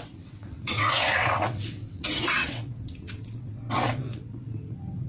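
A metal slotted spoon stirring and scraping curry in a metal kadhai: several scrapes, the loudest about a second in, over a low steady hum.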